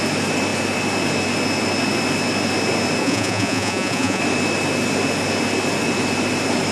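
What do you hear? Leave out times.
Steady machine noise: an even hiss with a low hum underneath and a constant high whine on top, unchanging throughout, like pumps, filters or fans running.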